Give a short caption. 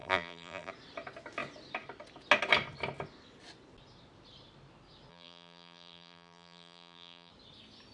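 Hand tools and steel gearbox parts clicking and clinking as a tiller gearbox is reassembled.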